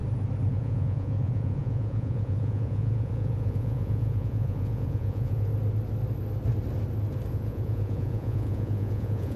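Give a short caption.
Steady low drone of a vehicle's engine and tyres heard from inside the cab while cruising at highway speed.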